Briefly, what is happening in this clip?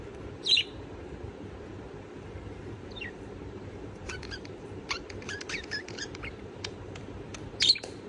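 Budgerigars chirping.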